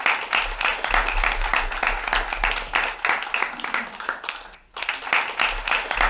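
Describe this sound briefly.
Light applause from a small theatre audience.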